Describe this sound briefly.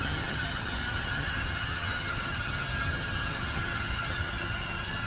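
Diesel train engines at a station platform.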